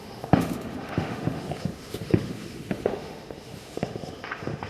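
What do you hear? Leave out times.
Fireworks going off: an irregular string of sharp pops and bangs.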